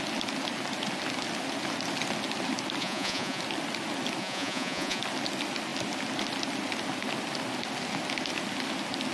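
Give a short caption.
Steady patter of precipitation on a corrugated metal culvert den: an even hiss scattered with many small ticks.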